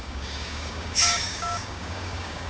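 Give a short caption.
Mobile phone keypad beeps as a number is dialled.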